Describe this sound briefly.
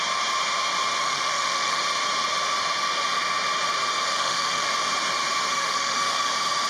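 Boeing B-52H Stratofortress's eight TF33 turbofan engines running at taxi power.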